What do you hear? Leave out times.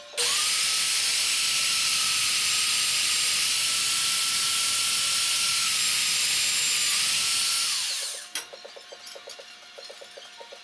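Magnetic-base drill press motor running and cutting a hole in steel plate.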